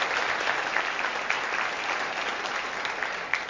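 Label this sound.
applause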